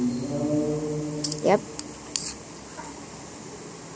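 A steady held vocal note, like a hum or sustained sung tone, for the first couple of seconds, ending with a short spoken "yep"; a few faint clicks follow, then quiet room tone.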